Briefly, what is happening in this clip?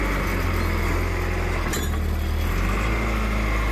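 John Deere 410C backhoe loader's four-cylinder diesel engine running, revving up several times.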